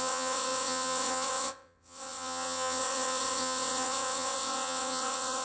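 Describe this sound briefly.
A bee buzzing, a steady, high droning hum. It comes in two stretches.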